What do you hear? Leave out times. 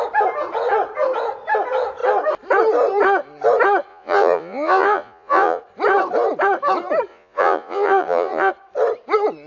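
Several hounds baying at a treed mountain lion, their barks overlapping in a constant chorus with no pause; this is the tree bark that shows the cat is held up the tree.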